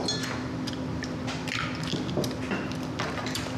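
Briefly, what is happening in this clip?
Crab legs being eaten.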